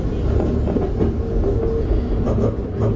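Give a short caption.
Toei 5300 series electric train with Mitsubishi GTO-VVVF drive, heard from inside the car while running at speed: a steady low rumble of wheels on rail with a few sharp rail-joint clicks.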